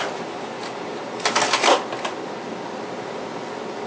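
A Juki TL98Q straight-stitch sewing machine's rapid stitching stops just after the start. About one and a half seconds in comes a short cluster of clicks with one sharp knock, as the sewn patches are freed from the presser foot and taken off the machine.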